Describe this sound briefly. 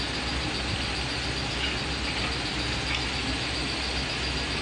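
Scattered metal clicks and clinks of hand tools working at a disc brake rotor and caliper, over a steady background hum.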